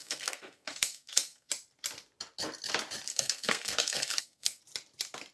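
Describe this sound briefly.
A root rake scratching and picking through a European hornbeam bonsai's compacted root ball, loosening the old soil.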